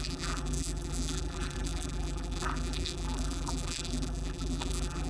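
Small clicks and crinkles of eyebrow pencils and their plastic packaging being handled, with one sharper click about four seconds in, over a steady low hum.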